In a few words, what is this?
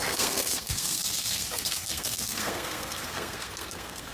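rain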